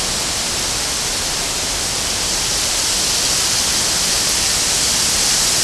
berlin wall of sound-s.e. of the eiskeller. j.dickens160909
Berlin, Germany